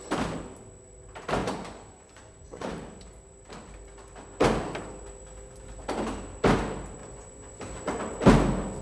ratingen, cromforder allee, cromford museum - ratingen, cromforder allee, cromford museum 3
zentraler wasserantrieb der cromford web-
maschinen - langsamer anlauf und betrieb
soundmap nrw
topographic field recordings and social ambiences